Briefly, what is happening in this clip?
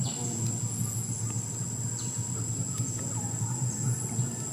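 Insects droning outdoors: a steady high-pitched whine runs throughout.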